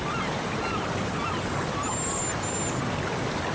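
Steady rush of river water over rocks and rapids, with faint bird calls scattered through it: short chirps and two brief high whistles about halfway through.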